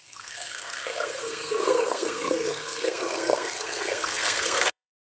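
Water spraying from a kitchen faucet's shower-head sprayer into a stainless steel sink. It swells over the first second and stops abruptly about five seconds in.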